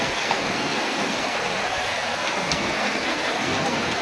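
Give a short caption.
Heavy tropical-storm rain falling in a steady, dense hiss.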